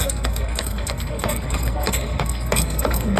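Hooves of a horse pulling a jaunting car clip-clopping on a paved road at a trot, a steady rhythm of sharp clops that grows louder as the horse comes closer.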